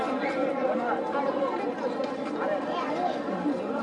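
Many voices chattering at once, overlapping at a steady level with no single speaker standing out: crowd chatter around the track.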